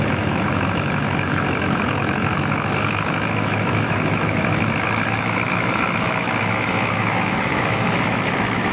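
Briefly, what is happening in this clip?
Vintage farm tractor engine running steadily under load while pulling a weight-transfer sled.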